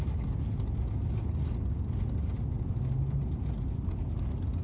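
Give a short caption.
Steady, loud low rumble inside a jet airliner's cabin during the landing roll on a wet runway: engine and rolling noise as the aircraft slows with its spoilers raised.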